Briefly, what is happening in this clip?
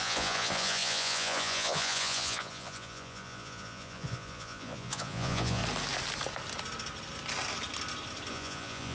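A car tyre rolling over and crushing crunchy, brittle objects: repeated cracking and crackling.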